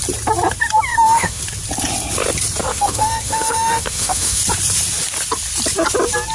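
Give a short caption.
Chickens clucking, with scattered short high calls and chirps and a few brief held notes.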